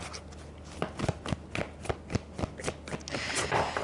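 A deck of tarot cards being shuffled in the hands: a quick, irregular run of soft card clicks and slaps, denser from about a second in.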